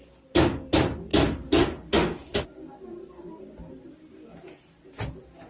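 A quick run of six sharp knocks, about two and a half a second, then a single knock near the end.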